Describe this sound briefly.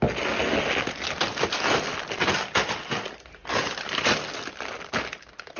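Clear plastic bags of LEGO Technic parts crinkling and rustling as they are handled and piled up, with irregular small clicks.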